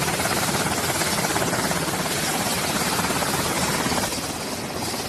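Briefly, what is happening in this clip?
MH-60R Sea Hawk helicopter running on the ground with its twin turboshaft engines and main and tail rotors turning.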